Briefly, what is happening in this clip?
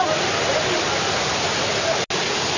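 Waterfall pouring into a pool: a steady, even rush of falling water.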